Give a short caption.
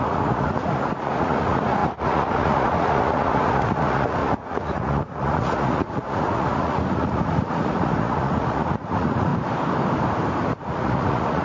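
Steady running noise of a road vehicle being driven on a paved road, engine and tyres together, with a few brief dips.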